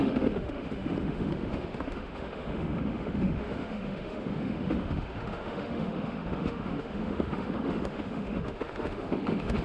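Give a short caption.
Mountain bike ridden fast over a snowy, rough forest trail: the continuous rumble and rattle of tyres and frame over the bumps, with wind on the microphone and a few sharper knocks from hard hits.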